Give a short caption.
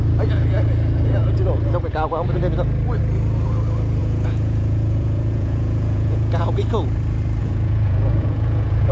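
A motorbike engine running steadily on the move, a low drone with wind and road noise. A man's voice breaks in briefly a few times.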